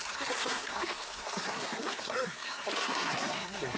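Swamp water splashing and trickling with irregular small knocks as a bubu fish trap heavy with fish is handled in the water.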